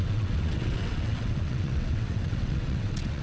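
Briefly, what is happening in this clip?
Steady low rumble of engines and road traffic in slow, jammed traffic, with no single horn or event standing out.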